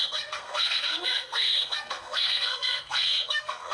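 Battery-powered dancing plush duck toy squawking in a tinny, high voice through its small speaker, the squawks repeating a little more than once a second.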